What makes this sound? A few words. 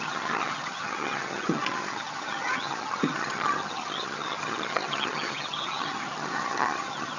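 birds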